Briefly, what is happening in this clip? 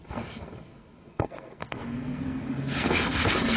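Soft-bristled brush sweeping back and forth over a freshly grouted glass mosaic, cleaning excess grout off the glass.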